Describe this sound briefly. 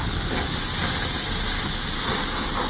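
Köfte and lamb sausages sizzling on a hot grill: a steady hiss.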